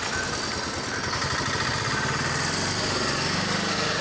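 A motor vehicle's engine running, its pitch rising and then falling back about three and a half seconds in.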